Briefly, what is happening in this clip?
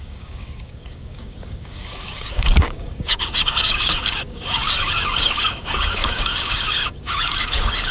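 A hooked largemouth bass reeled in on a topwater frog.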